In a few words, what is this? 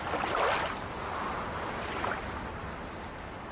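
waves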